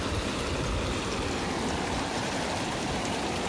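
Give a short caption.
Stream water running steadily over rocks and a small cascade into a pool.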